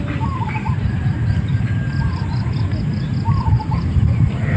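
Open-field ambience: a bird gives short chirping calls several times over an insect chirping in a fast even pulse, about four to five a second, with a low steady rumble underneath.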